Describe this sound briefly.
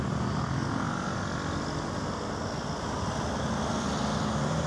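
Heavy road traffic passing close by: truck and car engines running with tyre noise, a steady low engine drone throughout.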